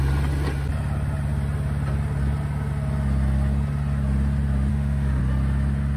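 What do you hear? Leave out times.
Diesel engine of a Komatsu D20P bulldozer running steadily with a deep, even drone.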